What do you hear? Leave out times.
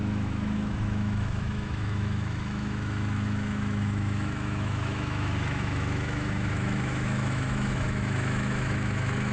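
Ride-on lawn mower's small engine running steadily.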